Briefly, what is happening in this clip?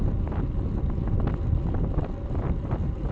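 Wind rushing over the microphone of a rear-facing bike camera with tyre and road noise, on a road bike riding at about 32 to 35 km/h, with frequent short knocks and rattles throughout.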